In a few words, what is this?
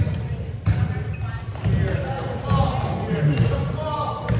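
basketball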